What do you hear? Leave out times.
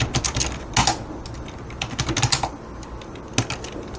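Typing on a computer keyboard: runs of quick key clicks.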